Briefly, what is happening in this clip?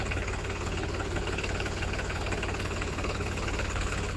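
Tractor's diesel engine running steadily at low speed, heard from the driver's seat.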